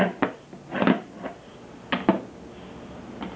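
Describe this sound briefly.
Metal spoon scraped and tapped on the textured inner panel of an open dishwasher door.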